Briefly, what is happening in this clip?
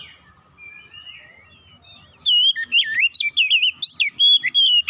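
Oriental magpie-robin singing: several loud runs of quick, varied whistled phrases, with softer twittering between them.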